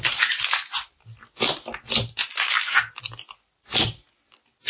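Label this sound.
slime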